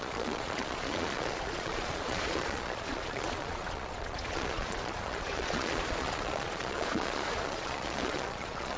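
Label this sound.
water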